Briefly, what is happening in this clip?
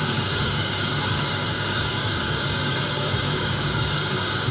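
FM radio tuned to 100.6 MHz giving a steady hiss of static, the sign of a distant station's signal too weak to come through clearly.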